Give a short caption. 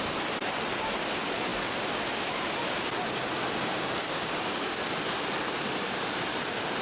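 A waterfall's steady rush of falling water: a loud, even, unbroken wash of noise.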